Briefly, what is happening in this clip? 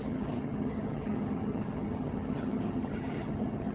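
A steady low mechanical hum, such as a kitchen appliance or fan running, with a few faint soft clicks as hands tear and eat the cooked steak.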